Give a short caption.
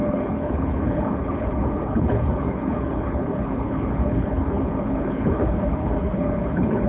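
Passenger train running along the track, heard from on board.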